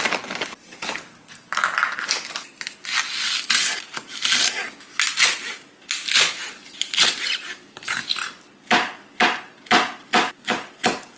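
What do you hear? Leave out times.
Kitchen prep sounds: bursts of plastic packaging being crinkled and torn open.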